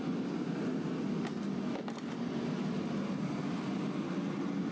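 Steady low rushing background noise, with a few faint clicks between about one and a half and two seconds in.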